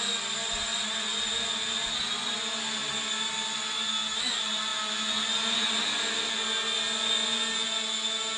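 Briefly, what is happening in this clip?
Mini foldable 998 quadcopter drone in flight, its four propeller motors giving a steady high-pitched whine and buzz, with small shifts in pitch as it manoeuvres.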